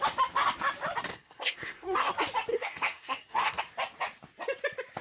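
Chickens clucking, a continuous run of loud, short, rapid calls.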